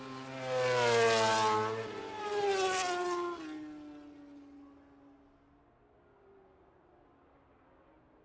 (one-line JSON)
{"title": "Unnamed Road, Derby, UK - British Motorcycle Grand Prix 2004 ... moto grandprix ...", "date": "2004-07-23 13:50:00", "description": "British Motorcycle Grand Prix 2004 qualifying ... part one ... one point stereo mic to minidisk ...", "latitude": "52.83", "longitude": "-1.37", "altitude": "74", "timezone": "Europe/London"}